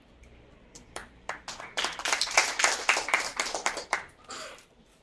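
Small audience clapping: a few scattered claps about a second in, building to brief applause that dies away near the end.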